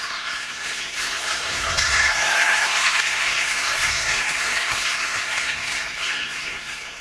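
Theatre audience laughing and clapping after a joke, swelling about one and a half to two and a half seconds in and slowly dying away.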